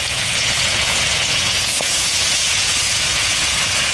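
Spice-coated magur catfish steaks frying in hot oil, a steady loud sizzle, with one short sharp tick about two seconds in.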